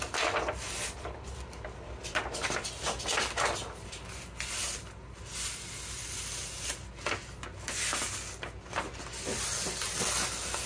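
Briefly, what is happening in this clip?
Clear plastic carrier sheet being peeled off heat-transfer vinyl on a t-shirt, crinkling and crackling in short, irregular spurts.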